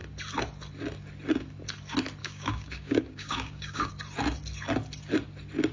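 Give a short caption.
Frost-covered ice being bitten and chewed close to the microphone.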